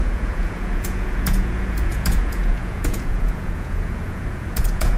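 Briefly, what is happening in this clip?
Computer keyboard typing: irregular key clicks in short clusters with pauses between them, over a faint steady low hum.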